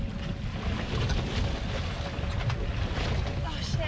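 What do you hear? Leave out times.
Wind buffeting the microphone on a small boat at sea, with water against the hull, in a steady rumble, and a faint steady hum throughout.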